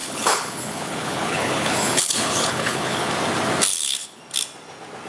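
Metal clinks and knocks of engine parts and hand tools being handled on a steel bench, with a dense clatter that stops abruptly about three and a half seconds in.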